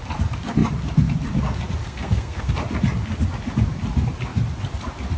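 Hoofbeats of a ridden horse on the sand footing of an indoor arena: dull, muffled thuds in a steady rhythm.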